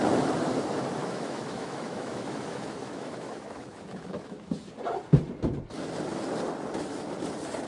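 Foam packing peanuts pouring from a plastic bag into a cardboard box, a steady rushing rustle. A single short thump comes a little past halfway, then the pouring resumes, growing crackly near the end.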